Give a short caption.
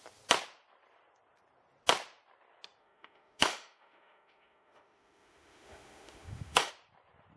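Pistol shots fired one at a time at irregular intervals, about eight in all.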